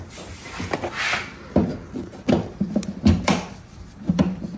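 Charger cable handled and its plug pushed into an electric golf cart's charging port: a rustle, then about five sharp clicks and knocks, two of them in quick succession.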